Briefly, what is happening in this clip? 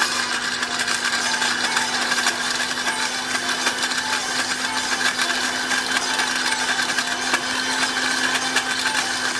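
Countertop electric blender running steadily, chopping lemon peel in a little water into a pulp.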